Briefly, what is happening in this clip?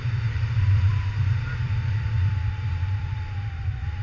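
Wind rushing over the microphone of a paraglider in flight: a steady, buffeting low rumble.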